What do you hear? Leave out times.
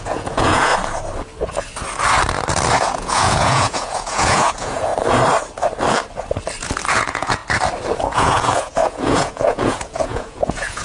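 Close-up crunching bites and chews of soft ice: chunks of powdery, compacted freezer frost.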